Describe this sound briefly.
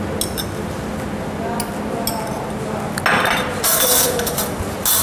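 Metal spoons clinking and scraping against ceramic bowls and plates.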